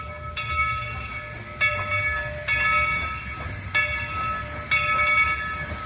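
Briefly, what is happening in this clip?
Steam locomotive No. 70.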